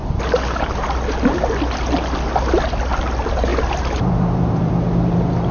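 Lake water lapping and gurgling with many small irregular splashes for about four seconds, then cutting off abruptly; a steady low hum follows.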